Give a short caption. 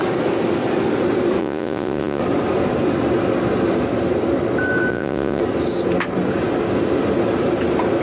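Steady hum of a ventilation fan on a pathology grossing bench.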